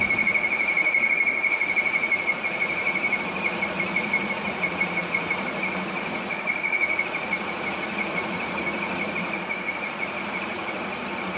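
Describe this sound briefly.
A lathe parting blade cutting into a spinning ETD 150 steel bar gives a steady high-pitched squeal over the lathe's running hum.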